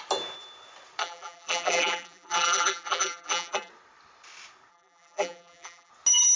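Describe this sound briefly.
Metal tools and sheet-metal parts of a Beckett oil burner clinking and scraping as its top screws are undone and the igniter is swung open, with the burner shut down.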